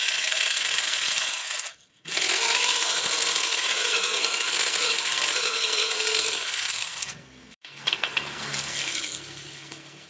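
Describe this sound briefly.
Electric drill in a homemade wood-mortising rig running under load as its bit bores into a timber block, the motor whine wavering with the load.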